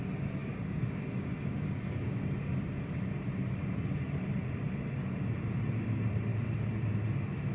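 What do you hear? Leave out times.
Automatic car-wash tunnel equipment running: a steady low motor hum under the spray and the rotating cloth brushes.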